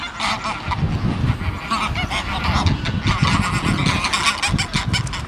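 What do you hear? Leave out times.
A flock of greylag and Egyptian geese honking and cackling almost without pause, many rapid calls overlapping.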